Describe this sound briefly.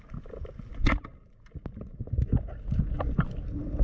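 Underwater sound through a camera housing: a muffled low rumbling and gurgling of water moving past the camera.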